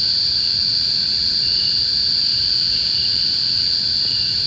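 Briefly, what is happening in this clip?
Crickets chirring in one steady, unbroken high-pitched drone, with a lower chirp repeating at an even pace beneath it.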